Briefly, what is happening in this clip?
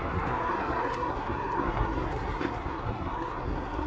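A motor vehicle running steadily on the move: a low rumble with a few steady whining tones over it.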